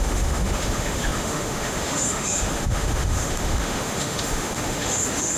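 A bird calling in the bush: short, high, upslurred chirps in quick pairs, twice about three seconds apart, over steady outdoor background noise. There is a brief low rumble about halfway through.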